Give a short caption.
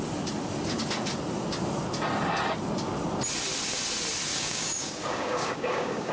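Freight train running, heard from the locomotive cab: a steady rumble with many irregular clicks and rattles from the wheels and cab.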